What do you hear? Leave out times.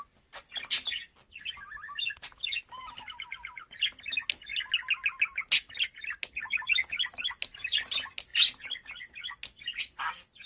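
Budgerigar warbling and chattering: a long run of fast chirps, clicks and squawks.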